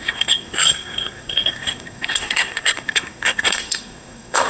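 Steel PTO gears and clutch ring clinking against each other as they are handled and fitted together: a string of irregular, sharp metallic clicks that ring briefly.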